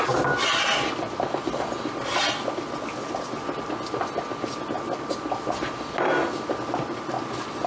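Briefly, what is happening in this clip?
Chef's knife cutting red bell pepper into thin julienne strips on a cutting board: a long run of light, quick taps, with a few louder knocks of the knife or hand on the board. A faint steady high hum runs underneath.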